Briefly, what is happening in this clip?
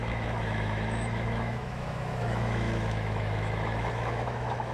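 Heavy diesel earthmoving machinery running at work.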